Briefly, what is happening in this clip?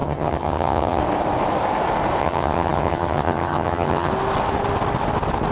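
Late Model Stock race car's V8 engine heard from inside the car at racing speed.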